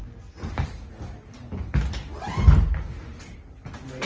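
A few dull knocks and thumps, the loudest about two and a half seconds in.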